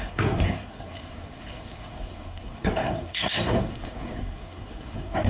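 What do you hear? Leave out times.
Three sharp, single clicks of a dog-training clicker marking the dog's moves, among soft knocks and scuffles of the dog's paws in and around a fabric suitcase.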